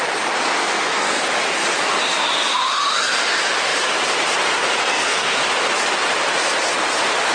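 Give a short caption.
Rocky stream and waterfall water rushing in a steady, loud hiss, with a few short rising whistles over it.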